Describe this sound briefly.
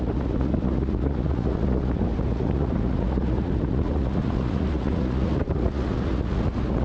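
Steady rush of wind buffeting the microphone, with low road rumble from a car driving at speed on a highway.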